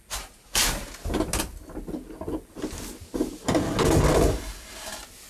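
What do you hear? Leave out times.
Objects being shifted and knocked about on wooden shelves in four separate bouts of handling noise.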